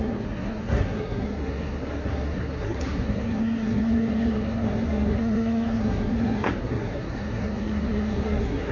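A steady mechanical hum holding one constant low tone over a low rumble, with two short sharp clicks, one about a second in and one about six and a half seconds in.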